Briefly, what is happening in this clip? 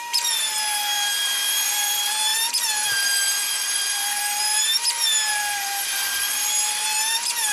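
A steady low hum.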